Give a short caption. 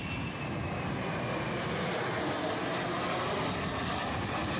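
Boeing 737-400 freighter passing low overhead on approach with its gear down.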